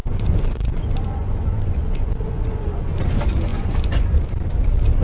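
Low, steady rumble of a semi-truck's engine and road noise heard inside the cab, with light creaks and rattles of the cab. A single sharp, loud knock comes near the end.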